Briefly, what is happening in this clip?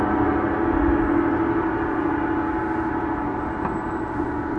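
Large suspended gong played continuously, a dense steady wash of many overlapping ringing tones.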